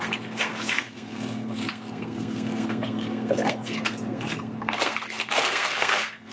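Paper takeout bags and a plastic bag rustling and crinkling as they are handled and opened, in irregular bursts with the loudest crinkle about five and a half seconds in. A faint steady hum lies underneath.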